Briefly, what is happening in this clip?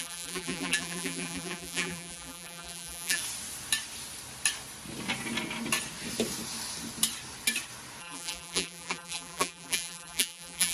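A metal wok spatula scrapes and knocks against a carbon-steel wok as a large batch of sliced pork stir-fries with a steady sizzle.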